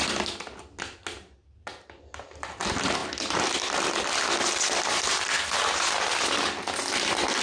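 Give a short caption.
Crinkly plastic pretzel bag being handled and shaken, a dense crackling rustle.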